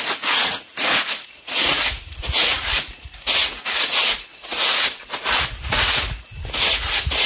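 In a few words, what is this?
scraping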